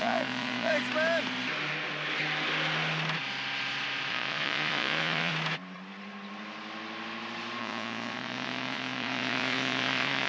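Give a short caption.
Land Rover engine running hard under acceleration, its pitch stepping down at gear changes and climbing again as it revs.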